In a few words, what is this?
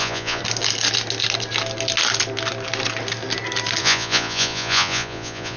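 card pack wrapper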